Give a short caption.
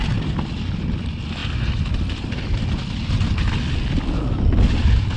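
Mountain bike descending a wet, muddy trail at speed: tyres rolling and skidding over mud and fallen leaves, with knocks and rattles from the bike and a steady rush of air.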